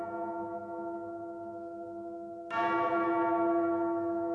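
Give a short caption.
A bell tolling.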